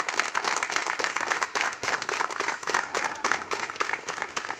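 A small group of people clapping their hands, a continuous patter of many overlapping claps.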